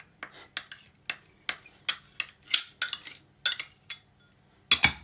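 Metal spoon clinking against a small glass bowl while paste is scraped and knocked out of it: about twenty quick, light taps over four seconds. A single louder knock follows near the end.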